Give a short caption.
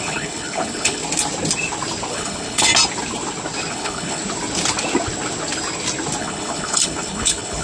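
Dishes and kitchen utensils being handled.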